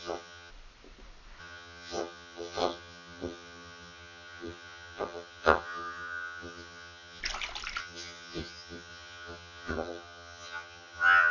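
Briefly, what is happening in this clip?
Hands swishing and splashing tomatoes in a clay bowl of water, with small knocks of the tomatoes and bowl.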